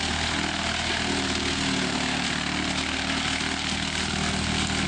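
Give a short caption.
Tractor engine working hard to drive a PTO-powered Loftness Timber Ax Extreme mulcher, its rotor steadily shredding brush with a constant hiss over the engine hum.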